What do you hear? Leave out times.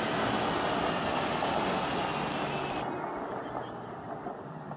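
Diesel engine of an M1088 military tractor truck running as the truck drives off across gravel.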